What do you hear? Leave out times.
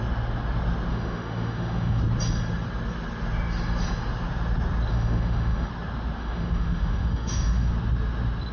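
A TransPennine Express passenger train approaching slowly on a curve, with a steady low hum and several brief high squeals.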